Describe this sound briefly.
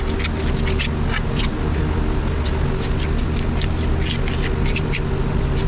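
Steel trowel scraping and tapping as mortar is scooped from a pan and pressed into a cracked concrete block joint: many short scrapes and clicks, irregular and continuous. Under it runs a steady low hum.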